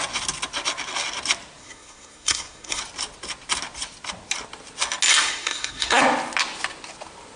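Hand tools and metal parts of a minibike's small engine being worked on to take off a cover: a run of quick light clicks and rubbing, then scattered clicks and three sharper metallic knocks in the second half.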